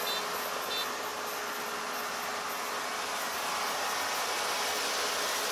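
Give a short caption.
Combine harvester running: a loud, steady mechanical noise with a constant hum.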